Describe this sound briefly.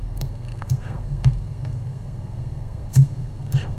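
Scattered, irregular clicks of a computer mouse and keyboard, over a low steady hum.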